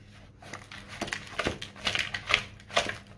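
Hands mixing raw chicken pieces with turmeric and rock salt: repeated wet squishing strokes, about two a second, starting about half a second in.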